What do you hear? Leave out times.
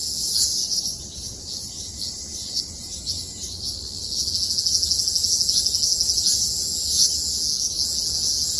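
Ryukyu large brown cicadas (Graptopsaltria bimaculata) singing in a continuous high, sizzling buzz.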